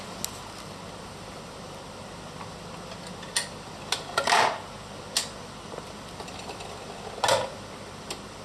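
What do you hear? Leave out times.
Braun PS600 record-changer turntable working: its changer mechanism and records give about a dozen sharp, irregularly spaced clicks and knocks.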